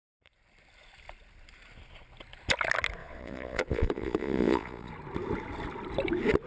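Water churned by a swimmer's strokes, splashing and bubbling, picked up by a camera at and under the surface. It fades in after a brief silence, with sharp splashes near three seconds, around four seconds and just before the end.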